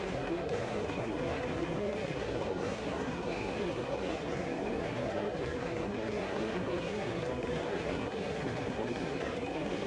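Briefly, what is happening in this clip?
A freight train of open wagons approaches and runs past.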